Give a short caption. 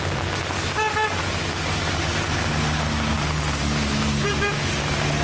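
Rally car engines running as several cars climb a wet road one behind another, over a steady hiss of tyres on wet asphalt.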